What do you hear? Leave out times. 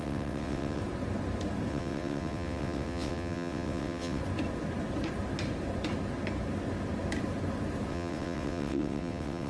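Chicken and vegetable stew simmering in a frying pan on an induction hob, with a steady hum carrying a few faint whining tones. Sharp clicks come now and then as a utensil knocks against the pan while it is stirred.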